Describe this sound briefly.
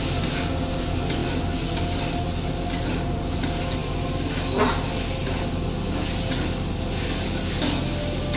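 Metal spatula stirring and scraping chickpeas around a metal kadai, with a light sizzle of the frying spices; a few sharper scrapes of the spatula against the pan.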